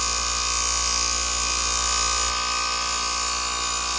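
Rheem heat pump outdoor unit's compressor running with a steady electrical hum, a high hiss easing off about two and a half seconds in.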